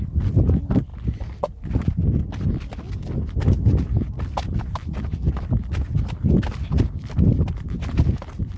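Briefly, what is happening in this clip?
Quick, irregular footfalls of runners hurrying down steep railway-tie steps, knocking one after another, over a constant low rumble from the running camera.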